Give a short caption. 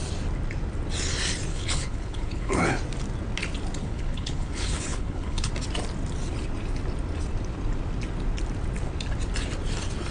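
Close-up eating sounds: people chewing and biting duck meat and sticky rice, eaten by hand, with many small wet smacks and clicks of mouths and fingers.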